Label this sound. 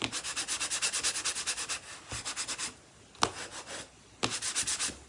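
bone folder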